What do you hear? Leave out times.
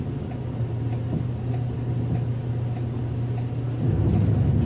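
Inside a city bus: its engine hum and road noise as the bus slows toward an intersection, with light clicks and rattles from the cabin fittings.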